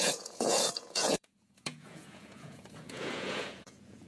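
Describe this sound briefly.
A metal spoon scraping and knocking in a metal pan full of dry ground meal and peanuts, in quick repeated strokes.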